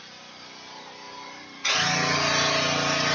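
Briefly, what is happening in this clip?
Pressure washer running with an engine hum.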